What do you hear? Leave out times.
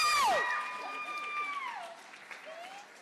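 Young girls screaming in delight, at least two high-pitched voices overlapping, at hearing a yes from the judges.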